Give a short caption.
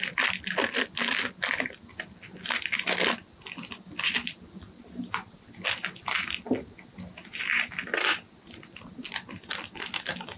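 Clear plastic packaging crinkling and crackling as pens are handled and unwrapped, with scattered small clicks and taps.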